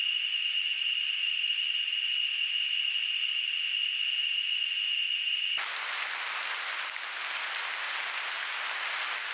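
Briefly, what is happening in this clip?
Rainforest ambience from trail-camera microphones.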